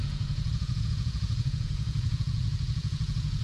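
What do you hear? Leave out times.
Motorcycle engine running steadily at low speed on a dirt track, a constant low drone with wind and road noise on the bike-mounted microphone.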